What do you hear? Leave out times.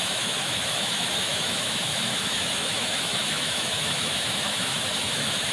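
Waterfall pouring into a pool: a steady rush of falling water.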